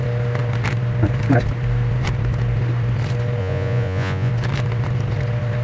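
Plastic shipping bag crinkling a few times as it is handled, over a steady low hum.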